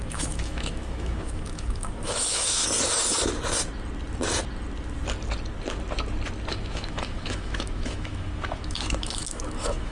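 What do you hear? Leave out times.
Close-miked chewing and biting of Indian food eaten by hand, faint and intermittent.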